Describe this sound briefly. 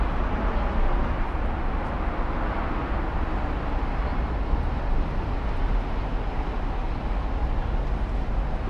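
Steady city street traffic noise from passing cars and buses, with no single event standing out.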